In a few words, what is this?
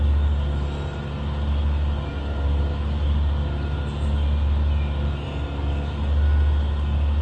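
machine hum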